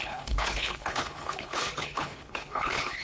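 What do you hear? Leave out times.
Rapid, irregular clicking and tapping of small hard objects.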